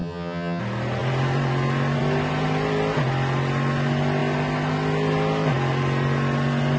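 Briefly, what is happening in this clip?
Chevrolet Corvette C6.R race car's V8, heard onboard: it slows and drops in pitch into a corner.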